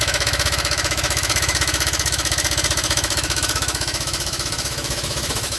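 Honda Vario 125 scooter's single-cylinder engine running with a very rough, rapid, even clatter ('klatak-klatak' mixed with ticking) that cuts off just before the end. Low or degraded oil and a worn cam chain tensioner are the first suspects for a rattle like this.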